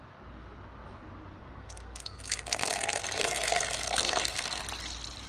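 Water poured from a steel vessel into a steel mixer-grinder jar of ground carrot paste, splashing for about three seconds and fading near the end. A few light clicks come just before the pour starts.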